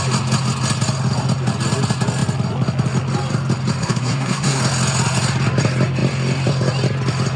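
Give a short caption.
Snowmobile engine idling steadily: a low, even drone with a fast pulse.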